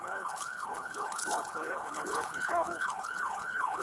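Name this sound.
police siren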